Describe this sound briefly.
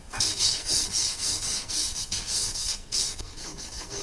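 Charcoal stick scratching and rubbing across drawing paper in quick, repeated strokes.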